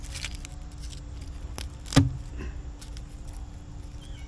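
Garlic cloves being pulled off the bulb and their papery skins peeled by hand: light crackling and rustling, with a sharp snap about two seconds in.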